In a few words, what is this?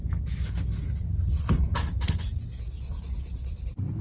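sanding pad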